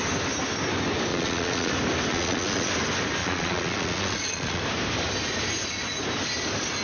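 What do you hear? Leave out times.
Freight train of steel open-top hopper cars rolling past: a steady rumble and clatter of wheels over the rails, with some high wheel squeal.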